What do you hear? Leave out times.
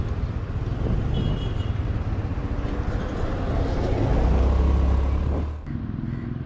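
Small motor scooter's engine running as it rides along a street, with a steady low rumble of engine, road and wind.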